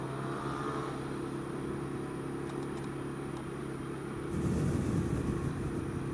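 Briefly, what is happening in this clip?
Honda Dio scooter engine running steadily in slow city traffic, at an even pitch.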